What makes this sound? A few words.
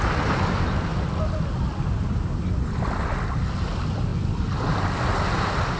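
waves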